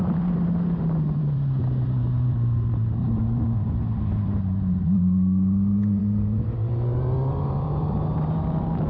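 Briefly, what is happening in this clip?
Suzuki GSX-R sportbike's inline-four engine under way, its pitch climbing and easing off through the corners.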